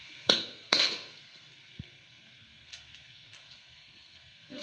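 Metal cookware clanking as chicken chilli dry is served onto a plate: two sharp clanks about half a second in, half a second apart, then a softer scrape near the end.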